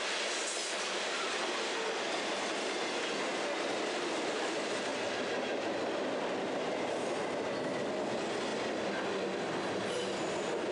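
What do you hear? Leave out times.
Freight cars of a long, fast freight train rolling past close by: a loud, steady rumble of steel wheels on the rails.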